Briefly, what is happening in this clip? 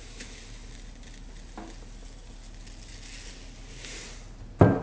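Fine dry goods poured in a stream into a ceramic crock, a soft hiss that swells and fades, with a few small clicks.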